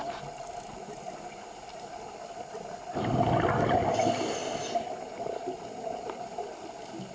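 Scuba regulator breathing heard underwater: a burst of exhaled bubbles about three seconds in, lasting nearly two seconds, over a steady hum.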